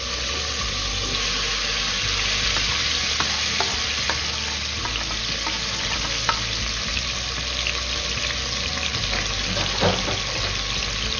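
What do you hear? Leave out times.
Hot oil sizzling steadily in an aluminium pressure cooker as chopped ginger, garlic, tomatoes and onions fry in it.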